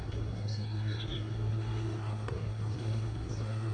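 Steady low background hum with faint bird chirps: a short run of high, falling chirps about a second in and one more near the end. A single faint click comes midway.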